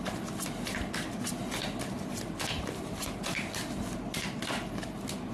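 A tarot deck being shuffled by hand: a run of irregular crisp card flicks and clicks.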